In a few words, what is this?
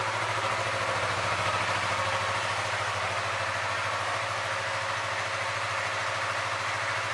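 motorcycle engine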